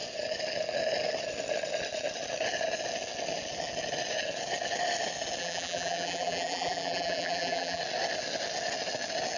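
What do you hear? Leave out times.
Stick-welding arc of a 6010 electrode running a root pass on 2-inch schedule 160 pipe: a steady, unbroken crackle and hiss.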